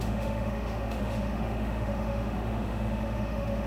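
Steady motor hum with constant tones, with a few faint light ticks in the first second or so.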